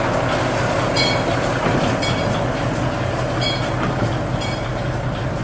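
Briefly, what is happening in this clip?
Small diesel shunting locomotive running steadily as it moves a passenger coach at slow speed.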